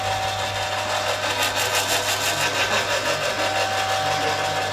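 The internal mechanism of a vintage taxidermy hare automaton running as it moves its head and arms: a steady mechanical whirring with a constant hum.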